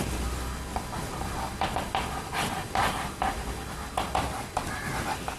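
Chalk writing on a chalkboard: a faint scrape of chalk with a string of about ten sharp taps as the chalk strikes the board.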